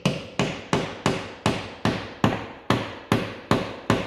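Claw hammer striking a wooden wedge about three times a second, a steady run of sharp blows each with a short ring, driving the wedge in between a granite backsplash and the wall to split it away.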